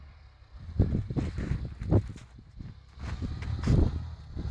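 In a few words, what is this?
ATV engine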